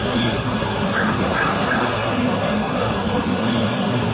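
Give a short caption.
Bird calls in a forest.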